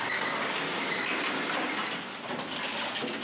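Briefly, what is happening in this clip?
Irregular clicks, knocks and rattles of a StavoLift service elevator car and its doors as it stands at the ground floor.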